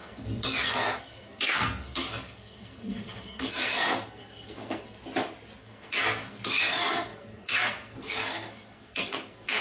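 Metal spoon stirring and scraping a thick, wet bottle gourd and chana dal curry in a metal kadai. It comes as repeated scraping strokes, with sharp clinks where the spoon strikes the side of the pan.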